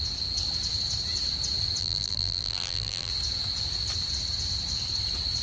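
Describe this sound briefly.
Steady chorus of insects: one unbroken high, shrill tone with a faster pulsing buzz above it, over a low rumble, with a few faint clicks now and then.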